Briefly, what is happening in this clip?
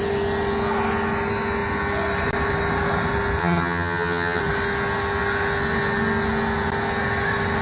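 Steady, unchanging drone of heavy engines and machinery with a constant hum on a ferry's enclosed vehicle deck.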